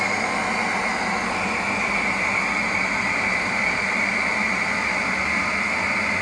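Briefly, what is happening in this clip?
A steady mechanical hum with a hiss.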